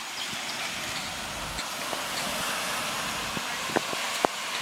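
Road traffic: cars driving around a roundabout, a steady rush of engine and tyre noise. Several sharp clicks stand out near the end.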